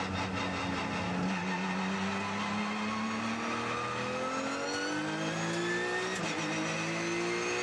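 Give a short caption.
Race car engine heard from inside the cabin, accelerating hard on track: its pitch climbs steadily, drops back at several upshifts.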